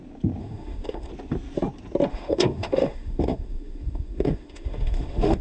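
Handling noise as a blue catfish is worked free of the hook in a landing net and lifted out: a run of irregular knocks, clicks and rattles from the net, hook and fish.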